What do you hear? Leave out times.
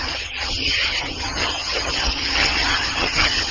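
High-pressure water jet from a Ryobi 1600 psi electric pressure washer with a turbo nozzle, blasting moss off asphalt roof shingles: a steady hiss.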